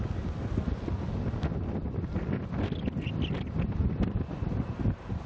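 Wind buffeting the camcorder's microphone: a loud, uneven low rumble that rises and falls in gusts.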